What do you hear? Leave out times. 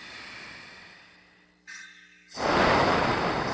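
Breathing through an oxygen mask: several airy breaths.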